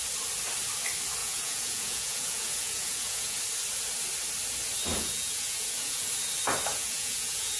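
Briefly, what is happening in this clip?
Chopped scallions, onions, celery and wiri wiri pepper sizzling in hot oil in a wide metal pan, a steady even hiss, with two faint ticks late on.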